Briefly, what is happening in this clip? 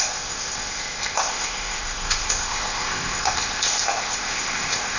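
Small poodle eating from a steel-rimmed food bowl.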